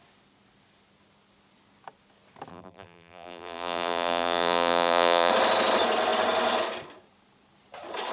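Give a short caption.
Bernina sewing machine stitching a seam through two joined fabric strips, running in bursts.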